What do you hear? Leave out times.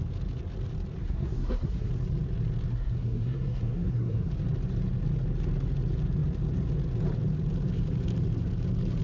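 Steady low rumble of a car driving on a rain-wet road, heard from inside the cabin, with a few faint ticks scattered through it.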